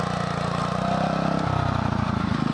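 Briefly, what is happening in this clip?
Walk-behind tractor's engine running steadily as it drives a Berta rotary plow through the soil.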